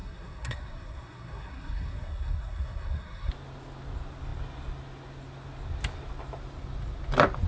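Hand work in a car engine bay: a few sharp metal clicks and knocks, the loudest about 7 seconds in, over a steady low rumble.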